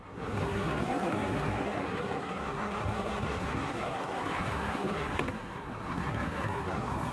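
Used tow truck's engine idling steadily, heard close up. A couple of sharp clicks near the end.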